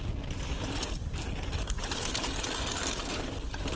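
Wind buffeting a chest-mounted action camera's microphone over the sound of mountain bike tyres rolling fast on a dirt trail, heaviest in the low end. There is one sharp knock about two seconds in.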